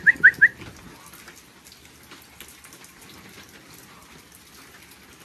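A quick run of about six short, rising kissing squeaks, a person calling a dog, in the first second. Then steady rain pattering.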